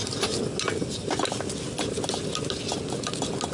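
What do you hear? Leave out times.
A hand kneading spice into raw fish pieces in a metal bowl.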